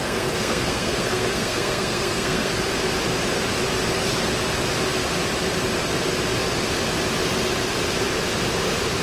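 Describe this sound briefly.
SKP PR 5000 VG marquee-fabric washing machine running: a steady, even rush of noise with a constant hum and a faint high whine.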